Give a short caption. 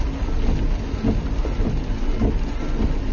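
Steady rain on a city street.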